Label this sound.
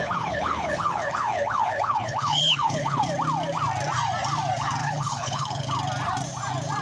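siren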